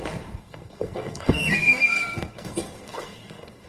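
Barber chair being swivelled by hand: a few light knocks and a brief high-pitched squeak about one and a half seconds in.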